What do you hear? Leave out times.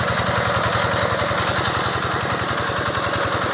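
Engine of a homemade grass-cutting machine, driven through a car differential, running steadily with an even firing rhythm; its tone shifts slightly a couple of times.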